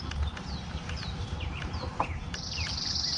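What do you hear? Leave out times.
Wild songbirds singing: repeated short high chirps.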